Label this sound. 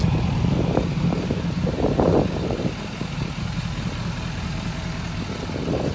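diesel engine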